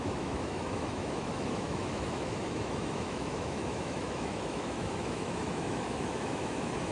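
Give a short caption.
Ocean surf breaking and washing up a sandy beach: a steady rush of waves.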